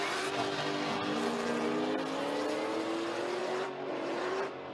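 Drag-racing cars at full throttle down the strip, the engine note climbing steadily in pitch as they accelerate, with a brief drop about a second in like a gear change. The engine sound falls away sharply near the end.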